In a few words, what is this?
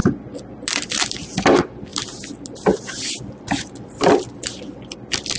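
card pack wrapper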